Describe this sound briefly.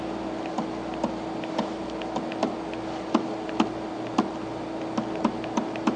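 Light, irregular clicks and taps of a pen stylus on a tablet surface while words are handwritten, over a steady hum.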